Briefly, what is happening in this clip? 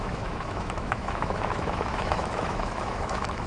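Vehicle rolling slowly over a rough dirt road: steady road rumble with scattered small rattles and clicks, over a faint low engine hum.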